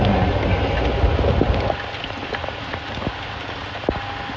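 Steady rain falling on surfaces, heavier with a low rumble for the first two seconds and then quieter. A couple of sharp clicks come near the end.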